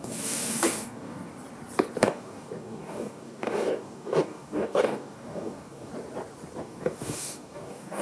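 A Godzilla toy figure being handled, with two brief rustling swishes. A run of soft knocks comes as the figure is set down and tapped along a tabletop, with a couple of sharper clicks about one and a half seconds in.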